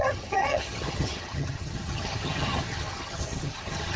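Wind buffeting the microphone with a low, uneven rumble. A person's voice makes two short sounds in the first second.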